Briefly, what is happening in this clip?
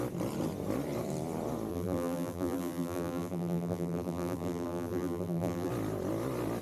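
ATV engine running under way on a trail, its pitch rising and falling continually with the throttle.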